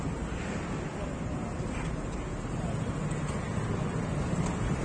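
Steady noisy din of a crowd of onlookers murmuring together over the rumble of road traffic, with no single voice standing out.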